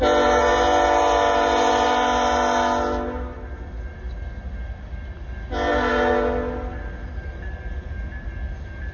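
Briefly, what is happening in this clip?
Locomotive air horn of a CN GE ET44AC sounding the grade-crossing signal: two long blasts, a short one and a final long one. Underneath is the steady low rumble of the moving freight train, with covered hopper cars rolling past.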